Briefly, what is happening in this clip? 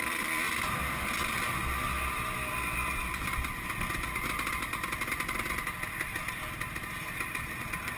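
Off-road dirt bike engine heard from on board the bike, revving up and down with the throttle as it is ridden, with the pitch rising and falling and the loudness swelling and easing throughout.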